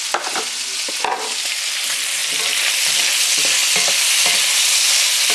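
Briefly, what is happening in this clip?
Chopped bacon sizzling as it fries in a cast-iron skillet.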